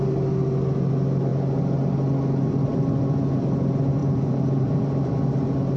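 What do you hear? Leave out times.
Light helicopter's engine and rotor heard from inside the cabin in flight: a loud, steady drone with a low hum.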